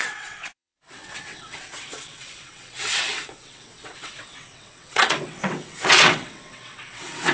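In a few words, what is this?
rooster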